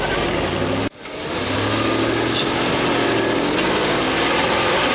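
Engine of a modified ZIL-131 6x6 trial truck working under load, its pitch rising and falling as the throttle is worked. About a second in, the sound cuts out abruptly and comes back.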